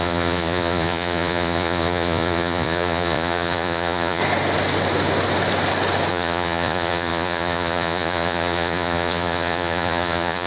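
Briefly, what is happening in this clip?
High-pressure pump running, pushing water through a frac-sleeve test string.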